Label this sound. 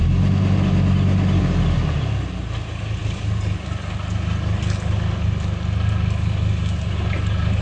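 vehicle engine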